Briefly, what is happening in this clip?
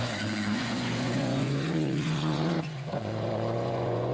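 Rally cars on a wet gravel stage: an engine revs up and down through gear changes as a car approaches and passes, with the spray and hiss of tyres on wet gravel.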